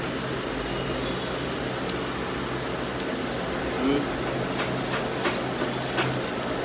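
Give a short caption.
Steady hum and background din of a small eatery.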